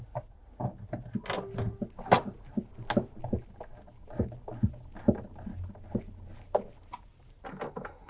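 Irregular clicks, taps and knocks of plastic refrigerator interior parts being handled and fitted into place.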